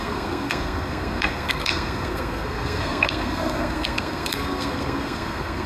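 Light clicks and knocks of cylindrical batteries being pulled out of and pressed back into the battery bay of an aluminium Hexohm 3.0 box mod, about eight scattered taps over a low steady hum.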